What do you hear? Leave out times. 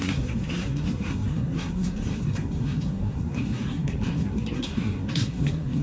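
Close-miked eating sounds of saucy braised chicken (jjimdak) and glass noodles: wet chewing and slurping with scattered sharp mouth clicks, over a steady low hum.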